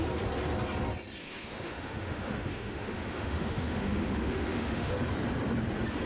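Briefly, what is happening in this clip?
Loaded coal hopper cars of a freight train rolling past close by: steel wheels running on the rails in a loud, continuous noise, with a few brief dips in level.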